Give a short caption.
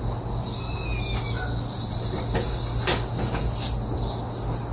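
Insects chirring steadily at a high pitch.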